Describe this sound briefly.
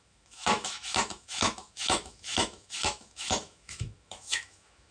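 Round tea-leaf fortune-telling cards being thumbed off a stack one at a time, each card giving a sharp click.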